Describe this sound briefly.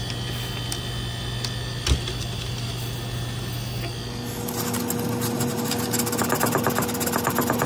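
Steady low hum.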